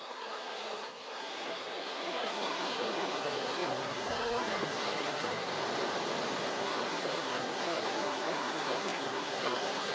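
Several firework ground fountains spraying sparks with a steady hiss, growing louder about one and a half seconds in.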